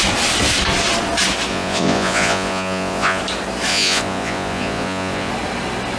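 A foil-lined baking tray of fish fillets being handled, taken from the oven and set on a counter: scattered clicks and foil rustles, with one louder knock about one and a half seconds in.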